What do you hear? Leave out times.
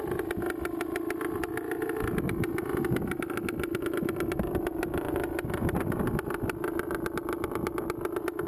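Dirt bike engine idling steadily, growing louder as it is approached.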